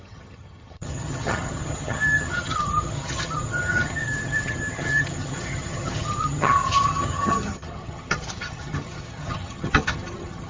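Short whistled bird-like calls over a steady low rumble, with a thin steady high tone; a few sharp clicks and knocks come in the last few seconds.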